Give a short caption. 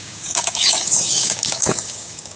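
Handling noise from a coil of black plastic PEX pipe being lifted and moved about: irregular scuffs, light knocks and rustles in short bursts with brief pauses between them.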